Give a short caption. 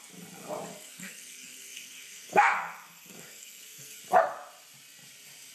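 Small dog barking in excited play.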